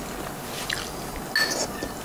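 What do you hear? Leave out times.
Close-miked eating: chewing and crunching food.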